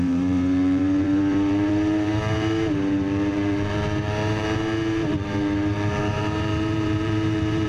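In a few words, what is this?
motorcycle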